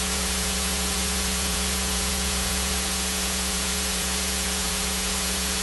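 Steady electrical mains hum and hiss from the sound system's feed, with no room sound or voices in it.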